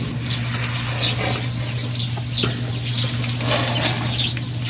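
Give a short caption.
Water from a garden hose spraying and splashing onto a horse's wet coat, with small birds chirping repeatedly throughout.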